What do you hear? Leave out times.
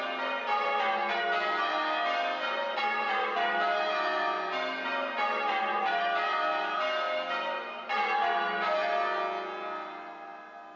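Church tower bells being change-rung.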